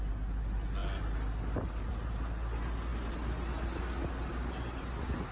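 Heavy trucks on the road: a loud, steady low rumble of engines and tyres as a container lorry passes close alongside, cutting in suddenly.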